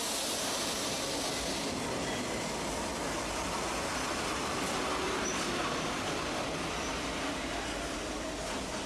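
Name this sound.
commuter train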